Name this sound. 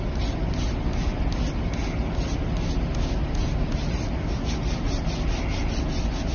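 pencil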